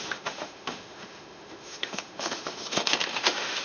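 Rustling and scraping of a paper LP inner sleeve and vinyl record being handled, in irregular bursts that grow louder and denser about three seconds in.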